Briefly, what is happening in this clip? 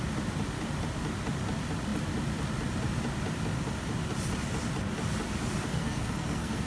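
Syringe pump motor running steadily as it pushes fluid into a microfluidic chip: a low, even hum with a faint steady whine above it.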